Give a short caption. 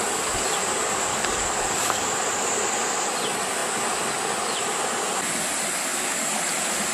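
Insects buzzing in a steady high drone over the even rush of a running stream, with a few faint ticks from rope and wood being handled.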